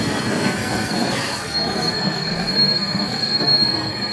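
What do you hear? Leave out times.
HO scale model freight train of Florida East Coast diesels and freight cars running past on the layout track: a steady rumble of wheels rolling on the rails with a thin high-pitched whine.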